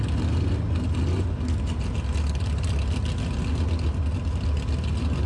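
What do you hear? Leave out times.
Truck engine running and being revved, its pitch dipping and rising.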